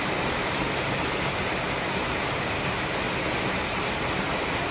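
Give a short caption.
Small waterfall on a mountain stream, water pouring over boulders into a pool with a steady rush.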